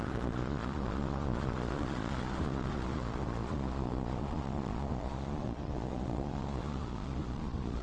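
Steady wind rush and tyre roar from a car driving at highway speed, with wind buffeting the microphone. The noise eases a little after about halfway as the car slows for a turn.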